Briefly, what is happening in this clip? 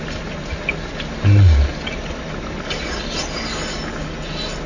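Water poured in short splashes into stew simmering in a cast-iron skillet, with a steady low background and a few dull knocks.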